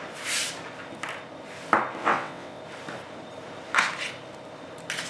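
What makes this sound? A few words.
plastic tray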